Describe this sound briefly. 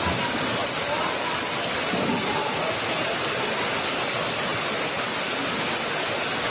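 Waterfall swollen with seasonal water, a loud, steady rush of falling water.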